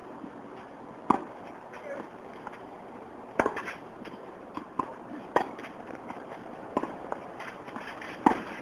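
Tennis ball struck back and forth with racquets in a rally: four sharp pops about two seconds apart, the loudest near the end, with softer ticks of the ball bouncing in between.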